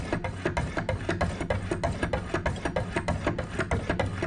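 Wicked Edge guided sharpener's 800-grit diamond stones rasping along a knife edge in quick alternating left and right strokes, about four a second.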